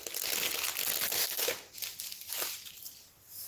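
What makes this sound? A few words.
plastic bag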